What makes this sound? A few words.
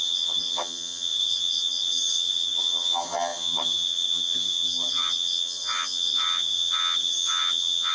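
frog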